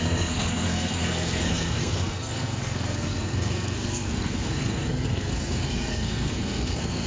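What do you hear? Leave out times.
Motorcycle engine running while riding along a road, with a steady rush of wind and road noise.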